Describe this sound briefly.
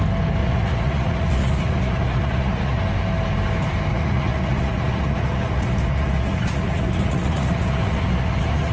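Inside the cabin of a Scania K310IB coach under way: the rear-mounted diesel engine and road noise run steadily.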